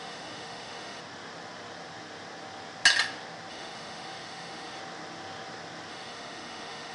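Steady room hum like a fan, with a faint constant tone. About three seconds in comes a single sharp clack, a kitchen utensil knocking on a hard surface.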